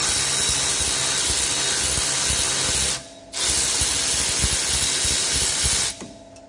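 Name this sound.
power wrench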